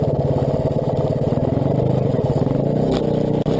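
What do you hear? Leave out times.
Trail motorcycle engine running under way, its revs repeatedly rising and falling as the throttle is worked.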